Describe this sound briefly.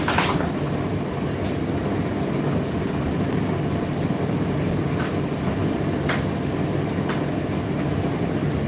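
Indesit IDC8T3 condenser tumble dryer running mid-cycle: a steady low hum and rumble from the motor and turning drum, with a few light clicks scattered through it.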